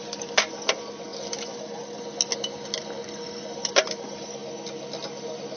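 Scattered sharp clicks and metallic knocks from hand work installing fire suppression piping under a kitchen hood, over a steady hum. The loudest knocks come just after the start, about half a second in, and again around three and a half seconds in.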